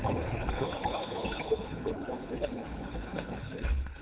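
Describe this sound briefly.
A scuba diver breathing through a regulator underwater.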